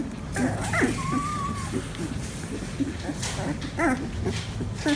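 Two-week-old Samoyed puppies whimpering and squeaking: many short, high cries that fall in pitch, with one longer, steadier whine a little over a second in.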